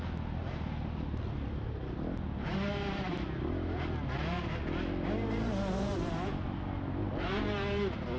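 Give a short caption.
FX350 dirt bike engine running hard in an off-road race, revving up and down continuously.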